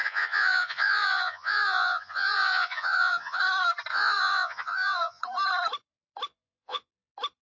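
White-breasted waterhen calling: a fast, unbroken run of loud repeated notes for about six seconds, then short single notes about twice a second.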